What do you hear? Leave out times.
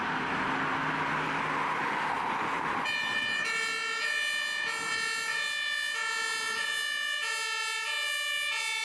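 Fire service command truck (ELW 2) driving out with steady engine and road noise.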